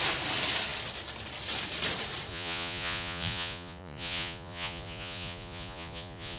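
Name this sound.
plastic bags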